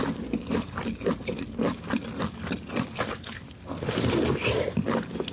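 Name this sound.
chewing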